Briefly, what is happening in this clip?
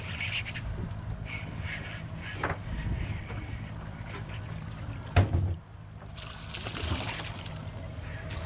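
Motorboat engine running steadily at low revs, with water splashing and scattered knocks on board.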